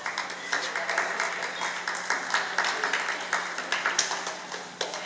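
Spectators applauding, a dense patter of clapping that starts just after the beginning and thins out near the end.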